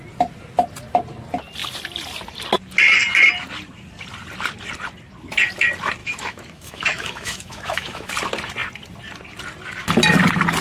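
Hands scraping and rubbing burnt skin off roasted snakehead fish, a series of short scrapes and clicks, then handling the fish with rustling and wet sounds. Near the end, water sloshing and splashing loudly as the fish are rubbed clean in a metal bowl of water.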